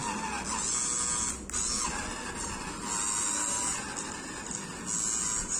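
Small electric toy motors, salvaged from an old RC car, whirring in spurts that rise and drop several times as the remote is worked, with a sharp click a little under two seconds in. The Lego plane's drive runs only intermittently: sometimes it goes, sometimes it doesn't.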